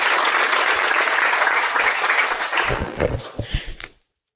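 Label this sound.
applause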